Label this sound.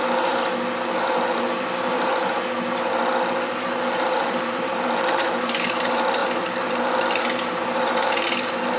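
lathe sanding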